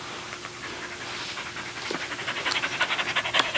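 Small dog panting rapidly, growing louder over the last second or so as it comes close.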